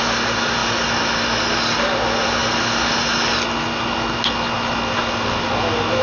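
A lighter hissing as a cigar is relit, cutting off suddenly just under three and a half seconds in, followed by a single sharp click. A steady low hum runs underneath.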